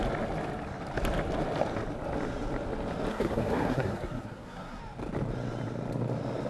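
Longboard wheels rolling on pavement: a continuous rumble with short clicks as the wheels cross joints and cracks. A low steady hum joins in about five and a half seconds in.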